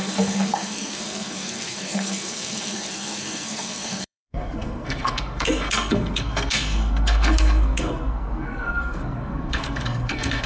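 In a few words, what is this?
key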